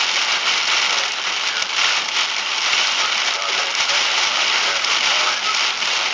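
Wind-driven rain pelting the vehicle in 50–60 mph winds, heard from inside the cab as a steady loud hiss with a fine crackling patter.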